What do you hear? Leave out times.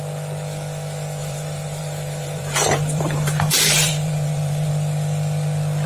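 Hot-air rework station blowing onto the power IC of a feature-phone circuit board, a steady low hum.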